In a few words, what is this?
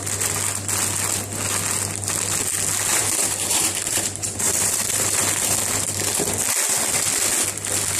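plastic bag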